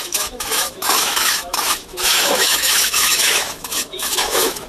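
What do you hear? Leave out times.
Wet concrete being spread and scraped by hand and with a metal pan across a septic tank's floor slab.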